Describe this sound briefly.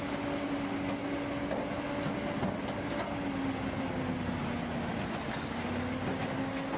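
A tracked excavator's diesel engine runs steadily under load while its hydraulic scrap shear cuts and crushes car scrap, with continuous metal crunching and creaking.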